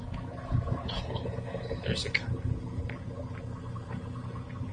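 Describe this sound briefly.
Truck driving simulator's engine sound: a steady low rumble with a few overtones that hold their pitch, with scattered light clicks and knocks.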